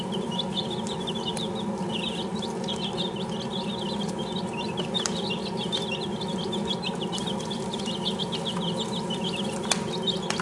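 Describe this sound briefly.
A brood of six-day-old chicks peeping constantly, many short high chirps overlapping without a break, with a few sharp clicks.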